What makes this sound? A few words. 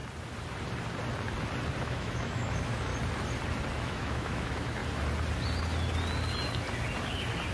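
rain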